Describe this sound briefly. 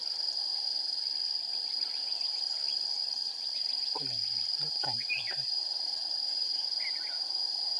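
Red-whiskered bulbuls singing in short warbled phrases, in several bursts, over the steady high trill of insects.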